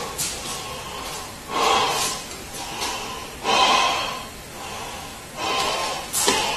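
A man breathing deeply and audibly, four slow breaths about two seconds apart.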